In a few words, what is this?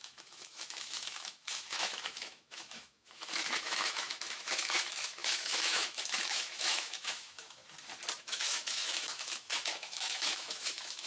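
packing paper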